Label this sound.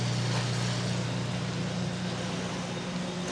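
ship engine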